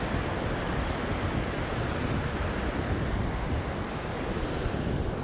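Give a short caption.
Ocean surf breaking and washing up the beach, a steady rush of waves, with wind buffeting the microphone as a low rumble.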